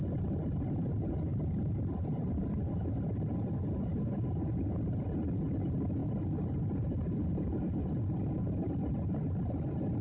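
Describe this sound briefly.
Steady low roar of cabin noise inside a Boeing 747 in flight, from its engines and the air rushing past the fuselage.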